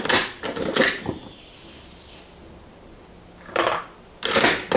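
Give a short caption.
Sharp metal clicks and clacks from handling a Yugoslav M48A Mauser bolt-action rifle and its 8x57 cartridges.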